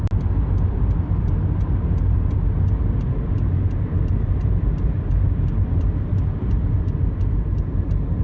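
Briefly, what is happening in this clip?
Steady low road and tyre rumble inside a car being towed on a rope with its seized engine silent.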